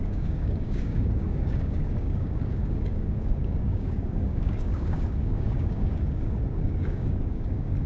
Kupiskis, Lithuania, at the dam